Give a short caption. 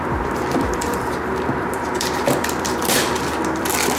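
Handling noise from a shrink-wrapped smartphone box being turned over by hand.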